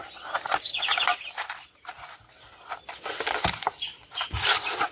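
Hands handling a corrugated metal loaf tin: three sharp clicks and taps of fingers on the thin metal, and a short rustle near the end. Birds chirp faintly in the background.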